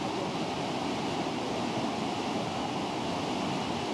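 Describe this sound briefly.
Sogi Falls, a broad waterfall, and the white-water rapids below it rushing over boulders: a loud, steady, unbroken wash of water.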